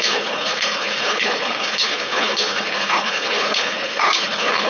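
Metal shaper running while cutting gear teeth: a steady motor hum with a sharp click at each ram stroke, about one stroke every 0.6 seconds.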